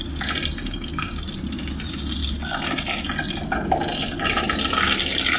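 Chicken deep-frying in hot oil: a steady sizzle with scattered small crackles.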